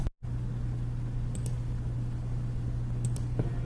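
A few sharp clicks of a computer mouse, in pairs spaced about a second and a half apart, over a steady low electrical hum. All sound cuts out briefly near the start.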